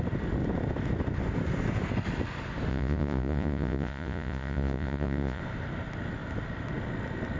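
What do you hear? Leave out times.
Motorcycle riding along a road: engine running and wind on the microphone in a steady low rumble.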